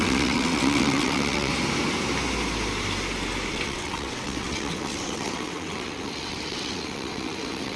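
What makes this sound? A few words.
truck engine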